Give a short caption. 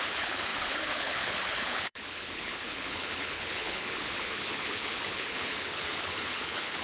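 Small waterfall cascading down mossy rock: a steady rush of falling water.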